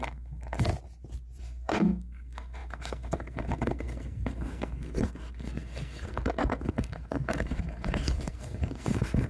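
Phone case packaging being opened by hand: irregular tearing and crinkling with sharp clicks and knocks, the loudest about one and a half seconds in and again about five seconds in.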